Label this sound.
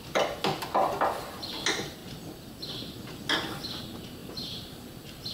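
metal parts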